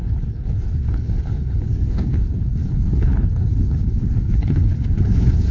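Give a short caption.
Wind buffeting a GoPro's microphone on a fast ski run, a heavy steady rumble.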